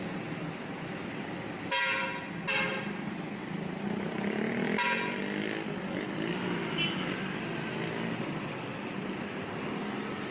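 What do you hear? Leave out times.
Philippine National Railways diesel locomotive sounding its horn while approaching a level crossing.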